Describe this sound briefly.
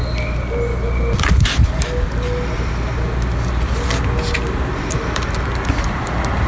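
Pliers turning a steel nut and washer down a threaded rod to clamp a glued stack of wood and leather handle pieces: scattered sharp metal clicks.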